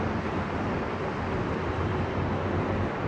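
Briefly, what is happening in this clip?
Steady street traffic noise: cars passing on a city road with a continuous low rumble.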